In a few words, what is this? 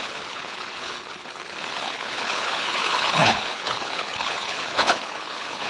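rain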